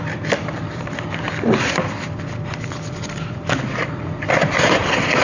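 Cardboard lens box and its paper packaging being handled and opened: scattered light taps and rustles, turning into a quick run of scraping and crinkling near the end.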